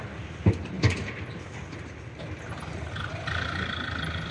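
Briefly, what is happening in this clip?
Mahindra 595 Turbo tractor's diesel engine running as it pulls a loaded soil trailer.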